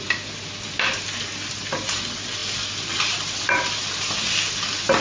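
Sliced turkey meat sizzling in hot oil and melting butter in a frying pan, with a steady hiss. A wooden spatula stirs it, knocking sharply against the pan four times.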